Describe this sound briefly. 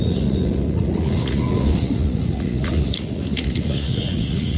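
Insects buzzing steadily at a high pitch over a low rumble.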